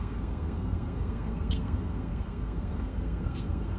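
Steady low hum, with two brief crisp clicks about two seconds apart: mouth sounds of fried chicken being chewed.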